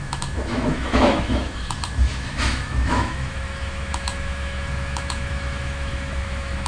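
Computer mouse clicking as points are placed one by one along a Google Earth measuring line: sharp double clicks, press and release, irregularly every second or two. A soft rustling noise about a second in, over a faint steady hum.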